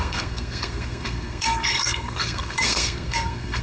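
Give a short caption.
Metal fork clinking against a glass bowl of noodles and broth.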